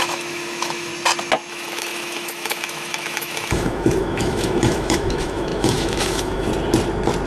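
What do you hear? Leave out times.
Chopsticks tossing seasoned sliced green onions in a bowl, with many light clicks and taps of the chopsticks against the bowl and each other. A few taps ring briefly.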